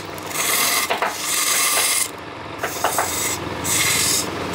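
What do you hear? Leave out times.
Wood spinning on a lathe and worked by hand.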